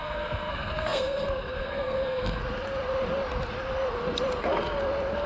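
Electric mountain bike's Shimano Steps mid-drive motor whining steadily, its pitch wavering slightly, over the rush of tyres on a sandy dirt track. A few knocks and sharp clicks from the bike, one right at the start, one about half a second in and two close together near the end.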